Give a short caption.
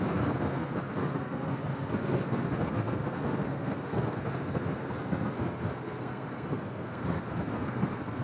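MV Agusta F4 750 Oro's inline-four engine running under way.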